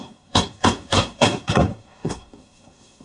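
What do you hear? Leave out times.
Cardboard advent-calendar drawer slid and knocked shut by hand: a short scrape.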